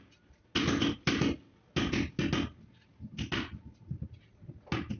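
Rubber mallet tapping a white marble stair tread to bed it into fresh mortar: about ten dull blows at an irregular pace, some in quick pairs.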